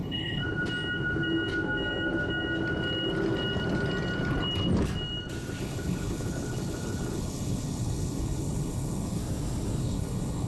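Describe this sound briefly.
Commuter train running, heard from inside the passenger car by the doors.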